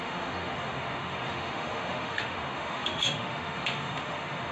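Metal tongs clicking against the dishes four times in quick succession about two to four seconds in, over a steady background hiss.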